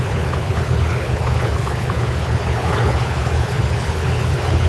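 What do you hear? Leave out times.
Wind buffeting the camera's microphone, a steady low rumble.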